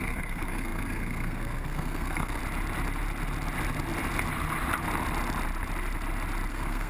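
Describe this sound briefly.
Briggs & Stratton four-stroke kart engine at race pace, recorded onboard.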